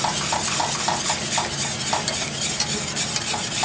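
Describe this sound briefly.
Wire whisk stirring a thickening flour gravy in a stainless steel skillet.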